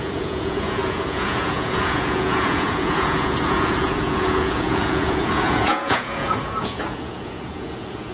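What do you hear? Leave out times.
Steady drone of spray-dryer plant machinery running.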